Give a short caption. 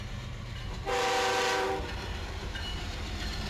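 Locomotive horn sounding in several blasts.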